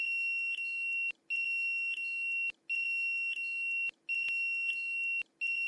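Homemade anti-theft alarm's buzzer going off: a steady high-pitched beep about a second long, broken by short gaps and repeating about every 1.4 seconds.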